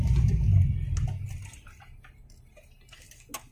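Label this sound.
car engine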